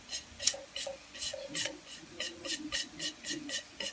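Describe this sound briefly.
Paintbrush bristles scrubbing glaze into the textured doily imprint of a bisque-fired plate.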